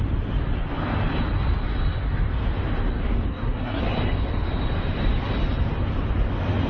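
Double-stack container freight train running past: a steady low rumble of wheels on rail and the moving cars, with no single loud event.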